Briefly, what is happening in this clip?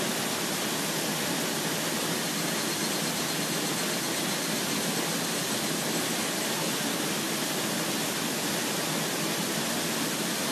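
Small waterfall pouring into a rock pool: a steady rush of falling water that keeps an even level throughout.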